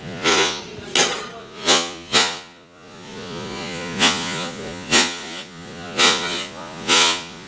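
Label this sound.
spoon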